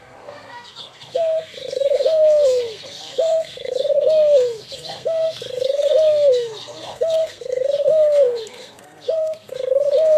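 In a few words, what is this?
dove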